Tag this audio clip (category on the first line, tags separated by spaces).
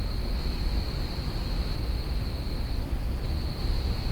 Soundscapes > Nature
Crickets Field-recording Nature Night Peaceful Spring Wind